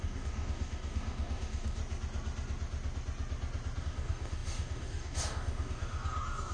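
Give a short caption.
An engine running at idle, a steady low rumble with a fast, even pulse.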